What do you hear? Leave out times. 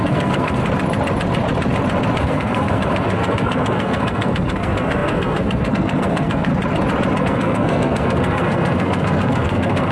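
Small engine of a narrow-gauge 'kuli' rail motor car running steadily with a fast, even beat as it hauls a trailer along the track.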